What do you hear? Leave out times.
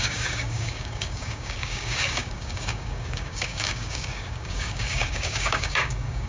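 Rustling and crinkling of paper and card as a gift card is picked up and handled.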